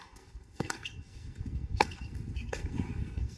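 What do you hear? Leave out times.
A fast pickleball rally.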